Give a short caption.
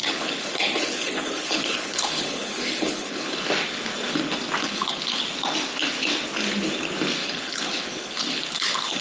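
Close-miked chewing and biting of fried breaded cutlets: wet mouth sounds with scattered crunchy clicks.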